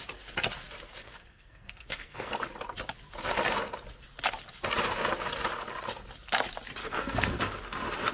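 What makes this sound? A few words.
handling noise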